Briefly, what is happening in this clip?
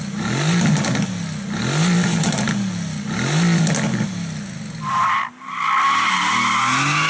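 Mercedes-AMG GT S's 4.0-litre twin-turbo V8 revved hard from standstill in several long bursts with sharp cracks from the exhaust.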